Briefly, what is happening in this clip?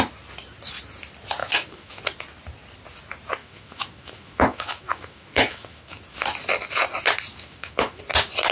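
Hands working plastic template discs and polyester stuffing into a crocheted velvet-yarn piece.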